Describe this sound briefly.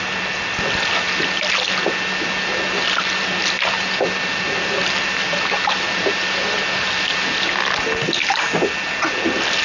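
Rowboat oars dipping into calm river water: irregular light splashes and drips, with a faint steady hum underneath.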